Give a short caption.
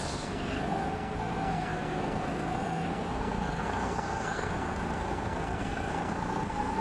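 Rental go-kart heard from the driver's seat while lapping: its motor rising and falling in pitch as it speeds up and slows through the corners, over a constant low rumble of wind and tyre noise.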